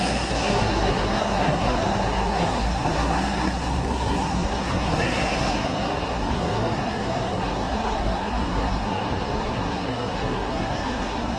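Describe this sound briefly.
Go-kart motor running at speed, with a whine that rises and falls in pitch as the kart speeds up and slows through the corners, over a steady rushing noise.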